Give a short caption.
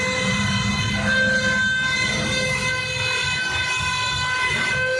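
Crane under load while lifting.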